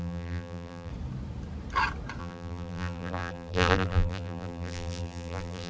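Steady low hum of a car cabin, with brief faint mouth and cup sounds of iced cold brew being sipped through a straw, the most noticeable about four seconds in, ending in a soft thump.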